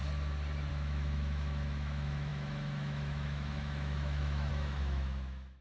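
Matheran Hill Railway toy train's narrow-gauge diesel locomotive running as it approaches, a steady low engine hum with a short hiss right at the start. The sound cuts off suddenly near the end.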